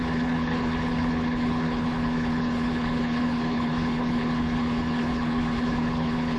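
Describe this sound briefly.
Kawasaki B1's single-cylinder two-stroke engine running at a steady, unchanging speed while cruising, heard from the rider's seat.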